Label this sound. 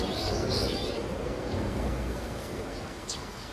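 bird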